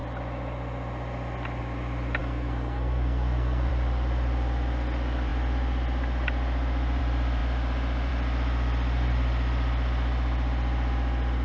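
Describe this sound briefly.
A boom lift's engine runs steadily with a low, constant hum.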